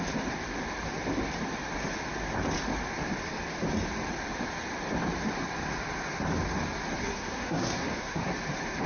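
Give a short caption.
A Moscow metro train of type 81-765 "Moskva" running along the track, with a steady, loud rumble of wheels on rail.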